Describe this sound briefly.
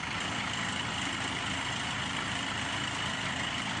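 Maxxi Bimo 102 combine harvester's engine starting up.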